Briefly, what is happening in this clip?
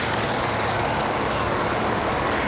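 Steady roar of heavy freeway traffic, an even wash of tyre and engine noise with no single vehicle standing out.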